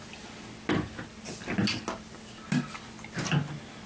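Close-miked chewing of crispy fried chicken: a few sharp crunches and mouth smacks, about one a second.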